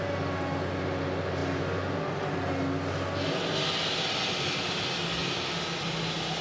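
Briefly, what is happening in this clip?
Caterpillar 321D excavator's diesel engine running steadily under load while it digs soil.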